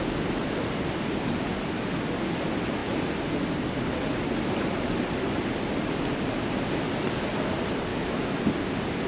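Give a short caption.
La Fortuna waterfall's falling water, a steady rush with no break.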